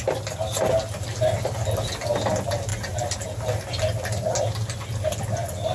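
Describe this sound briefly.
Five-week-old Catahoula Bulldog puppies lapping and chewing a wet mash of milk, hamburger and dry kibble from a shared dish: a steady run of small wet clicks and smacks.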